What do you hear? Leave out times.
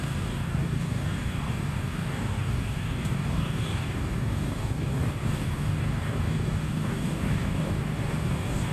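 Motor scooters running at low speed in a dense, slow-moving traffic jam: a steady, unbroken engine hum.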